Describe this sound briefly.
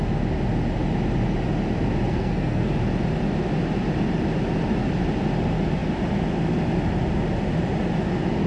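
Single-engine propeller airplane in flight, heard from inside the cockpit: a steady, loud drone of the piston engine and propeller.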